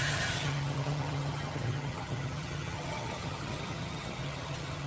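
Street traffic noise: a low vehicle rumble, heaviest over the first three seconds and then easing a little.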